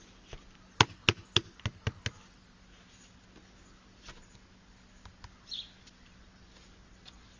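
A quick run of about seven sharp knocks, starting about half a second in and lasting about a second and a half, then only a few faint ticks and a short high chirp.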